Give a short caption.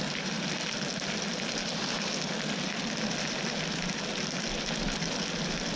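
Pork sizzling and crackling steadily in a frying pan on a gas camping stove.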